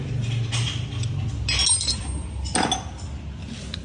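Metal tools and parts clinking as a hex key tightens a bolt into a motorcycle rear-set footpeg bracket. Two sharp clinks, about a second apart near the middle, sound over a steady low hum.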